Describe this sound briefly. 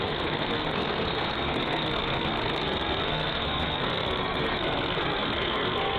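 Syma X5C-1 quadcopter's small brushed motors and propellers running, heard through its own onboard camera: a loud, steady buzzing whine whose pitch dips briefly a couple of times as the throttle shifts.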